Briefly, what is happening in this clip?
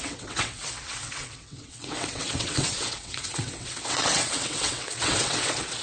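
Cardboard box and plastic wrapping handled during unboxing: irregular rustling, scraping and crinkling as the seal is worked open.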